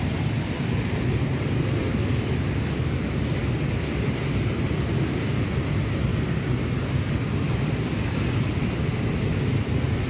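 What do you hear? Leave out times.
Steady drone of dense motorbike and scooter traffic on a city street, engines and tyres blending into one continuous rumble.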